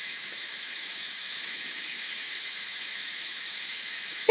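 Instant Pot electric pressure cooker venting steam through its release valve during a quick release: a steady hiss.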